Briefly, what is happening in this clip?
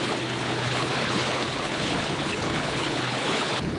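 Boat engines droning steadily under the rushing wash of surf and spray as a sport-fishing boat pounds through waves, with wind on the microphone.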